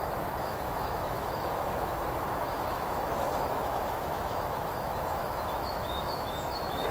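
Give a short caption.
Rural pasture ambience.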